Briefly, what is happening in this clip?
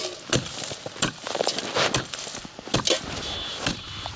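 Hand ice chisel chopping a hole in pond ice.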